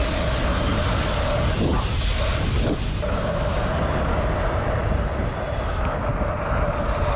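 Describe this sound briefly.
Wind rushing over an action camera's microphone as a BMX bike rolls fast down a race track, with tyre noise from the track surface and a steady hum through much of it. A few short knocks come as the bike goes over the track's bumps.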